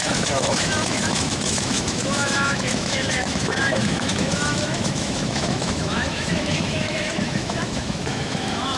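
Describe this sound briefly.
Hoofbeats of a ridden horse moving over an arena's sand footing, with a person's voice at times.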